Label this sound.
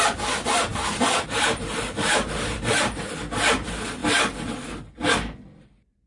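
handsaw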